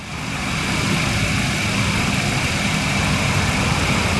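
2018 Audi Q5's 2.0-litre turbocharged four-cylinder engine idling steadily, heard from outside the car. It fades in just after the start.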